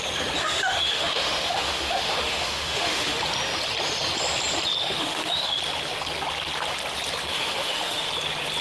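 Shallow stream running steadily over stones, with light splashing as someone wades in.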